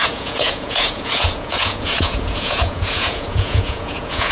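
Wooden spoon scraping and pressing lumps of butter into granulated sugar against a ceramic mixing bowl: repeated gritty strokes with a few sharp knocks of the spoon on the bowl, as the butter and sugar are creamed together by hand.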